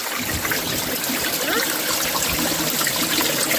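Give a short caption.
Water trickling and running down rock beneath the ice of a frozen waterfall, heard close up through a hole chopped in the ice.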